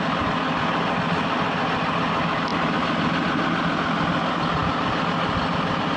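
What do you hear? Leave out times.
John Deere 6140R tractor's diesel engine idling steadily, growing gradually louder.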